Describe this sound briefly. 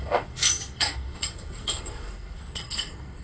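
Irregular sharp metal clicks and clinks of a spanner and bolts as a magneto is fitted loosely onto a Lister D stationary engine.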